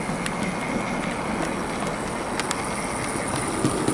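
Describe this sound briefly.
Rapido Trains LNER J70 tram model locomotive running slowly along the layout's track.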